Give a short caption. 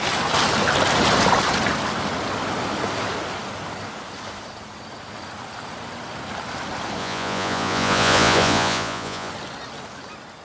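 Waves washing onto a shore.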